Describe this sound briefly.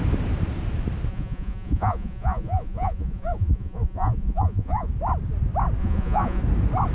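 Surf washing onto the beach with wind on the microphone.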